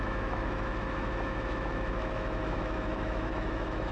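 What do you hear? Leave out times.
Steady rumble and hum of a Berlin S-Bahn electric train, with a faint steady whine over it.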